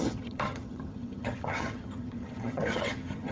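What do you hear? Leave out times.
Metal spoon stirring a thick flour-and-milk conch fritter batter in a plastic mixing bowl, with irregular short scrapes and knocks against the bowl, over a steady low hum.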